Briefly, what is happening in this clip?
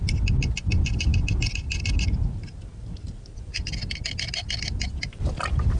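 A metal-spiked hand pick tapping, prying and scraping against oyster shells on a shell-encrusted stake: many sharp clicks and cracks, with several stretches of gritty shell scraping. Bouts of low rumble come and go in between.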